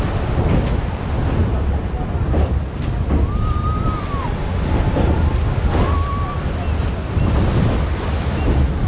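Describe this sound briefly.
Steady wind rushing over a microphone held out of a moving train's window, mixed with the rush of churning sea water below.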